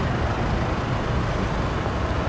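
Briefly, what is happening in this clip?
Steady low rumble of road traffic, with wind on the microphone.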